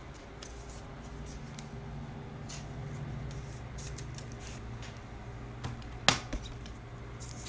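Trading cards being handled and thumbed through by hand, with soft scratchy rustles over a steady low hum. A single sharp tap about five and a half seconds in, then a smaller one just after.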